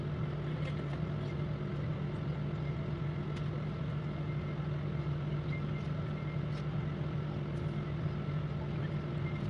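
Steady drone of a moving vehicle's engine and road noise heard from inside the cabin, a constant low hum with a few faint ticks and rattles.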